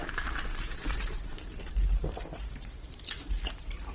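Close-miked crunching and chewing of crispy BBQ Golden Olive fried chicken batter. The crackling is dense for the first second or so, then thins to a few scattered crunches, with low thuds from the chewing.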